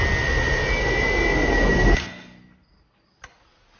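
Television static: a loud, even hiss with a steady high whine running through it, cut off about two seconds in and dying away to near silence, followed by a single faint click near the end.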